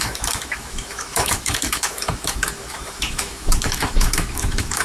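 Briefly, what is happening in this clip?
Typing on a computer keyboard: a quick, irregular run of key clicks with short pauses, as words and a number are entered into form fields.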